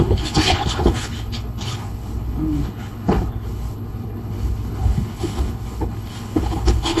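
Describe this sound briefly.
Cardboard egg case being opened by hand: its flaps scrape and rub, with scattered light knocks as the egg trays inside are handled.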